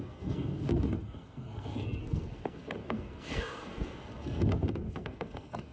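Nylon strap and plastic buckle being handled and refastened on a plastic kayak hull: scattered clicks and knocks, with a heavier thump about a second in and another a little before the end, and a short hiss just past halfway.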